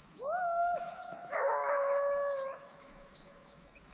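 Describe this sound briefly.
Distant hunting hounds baying as they search the brush for deer.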